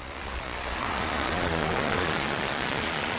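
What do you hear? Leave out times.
E2 series Shinkansen passing through the station at speed without stopping.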